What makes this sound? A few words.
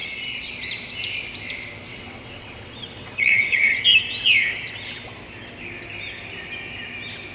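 bird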